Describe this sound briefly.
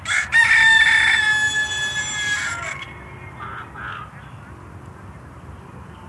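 Helmeted guineafowl calling.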